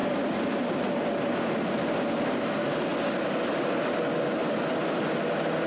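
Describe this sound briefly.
London Underground battery-electric locomotives hauling a train of loaded ballast wagons through a tube station platform: a steady electric drive hum over the running rumble of wheels on rail.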